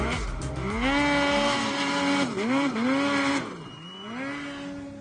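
Snowmobile engine revving up and down over and over as the throttle is worked in deep powder snow, its pitch repeatedly rising, holding and falling. It turns quieter after about three and a half seconds as the sled moves away.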